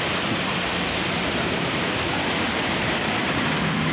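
Steady rushing noise without distinct events, with a faint low hum coming in near the end.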